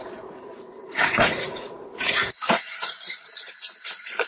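Hands squelching chicken leg pieces through a wet curd-and-spice marinade in a glass bowl. There is a couple of louder squishes, then quieter wet strokes several times a second over the second half.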